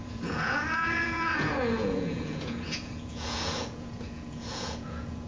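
Domestic cat giving one long, wavering warning yowl about half a second in, then two short hisses: a defensive warning at a dog close to its face.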